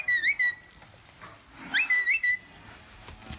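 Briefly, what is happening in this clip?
Herding whistle commands to a working sheepdog.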